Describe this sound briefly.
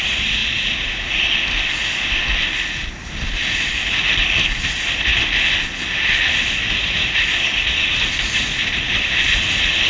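Small open motorboat running at speed over choppy sea. The outboard engine drones steadily under water rushing and slapping at the hull, and wind buffets the microphone.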